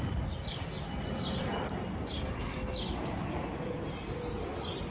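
Ginger cat crunching dry kibble close to the microphone, an irregular low crackle of chewing. In the background a bird repeats short falling chirps about once a second.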